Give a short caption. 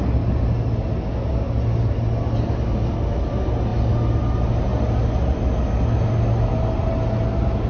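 Running noise of a Tokyo Metro 05 series electric train (set 135F), heard from inside the passenger car: a steady, loud rumble of wheels on rails and running gear.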